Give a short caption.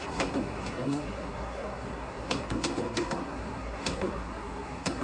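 Push buttons on a traffic signal controller's front panel being pressed: about a dozen sharp clicks at an uneven pace, several in quick pairs, over a steady low hum.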